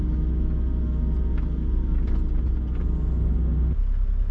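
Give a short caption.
Volvo excavator's diesel engine and hydraulics working under load, heard from inside the cab: a steady run with a whine of several held tones and scattered knocks and clatter as the bucket handles earth and stones.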